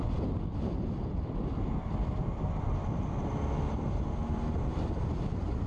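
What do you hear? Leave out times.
Wind buffeting a car-hood-mounted microphone at road speed, with the car's tyre and engine noise underneath: a loud, steady rush.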